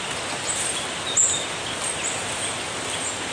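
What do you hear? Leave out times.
Steady outdoor background noise with small birds chirping and giving short rattling trills now and then. Later on, a few sharp snaps and rustles of twigs as branches are handled.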